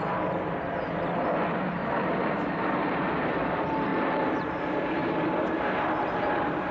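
Jet airliner engines running loud and steady, a broad rush with a faint whine that slowly falls in pitch.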